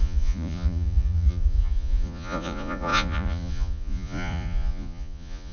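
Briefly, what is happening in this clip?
A long-handled ratchet clicking in three short bursts as it is swung back and forth, turning a rust-bound precombustion chamber out of a Caterpillar D2 diesel cylinder head.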